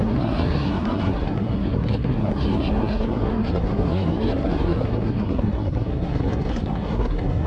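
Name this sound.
wind noise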